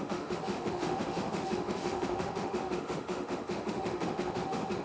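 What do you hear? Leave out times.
CNY E900 portable computerized embroidery machine stitching out a design: fast, even needle stitching over a steady motor hum that fades in and out. It is running smoothly, without hitches.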